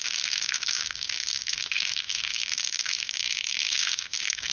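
A mass of maggots squirming against one another, making a dense, irregular crackling of many tiny clicks.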